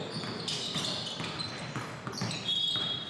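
Basketball bouncing on a hardwood gym court during play, with short high sneaker squeaks on the floor, the clearest a little after two and a half seconds in.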